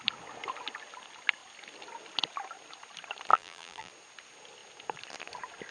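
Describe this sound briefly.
Muffled underwater sound picked up by a submerged camera: scattered small clicks and crackles over a faint water hiss.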